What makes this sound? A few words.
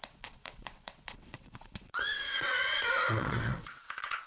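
horse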